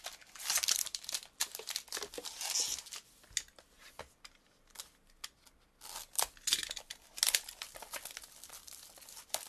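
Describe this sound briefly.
Plastic wrapping on trading card packs crinkling and tearing as it is pulled open by hand, in irregular short crackles and rustles.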